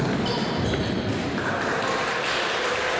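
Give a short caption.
Futsal play echoing in a sports hall: a few ball kicks, sneaker squeaks on the court, and shouting from players and onlookers.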